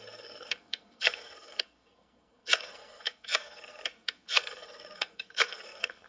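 Rotary desk telephone being dialed: a series of sharp clicks, each with a brief ringing after it, coming irregularly a few times a second, with a short pause about one and a half seconds in.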